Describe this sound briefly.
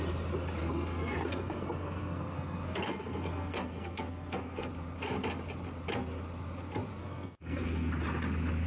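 JCB JS215 tracked excavator's diesel engine running steadily under load, with irregular knocks and scrapes as its steel bucket works against concrete and soil.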